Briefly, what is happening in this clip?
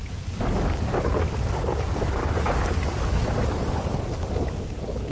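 Rolling thunder with rain.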